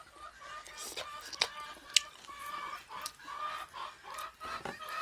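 A hen clucking in a run of short, repeated calls: the cackle of a hen laying an egg. A few sharp clicks among them, the loudest about two seconds in.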